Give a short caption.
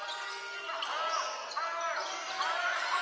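Live basketball game sound in an indoor arena: the ball bouncing on the court, short sneaker squeaks, and voices of players and spectators echoing in the hall.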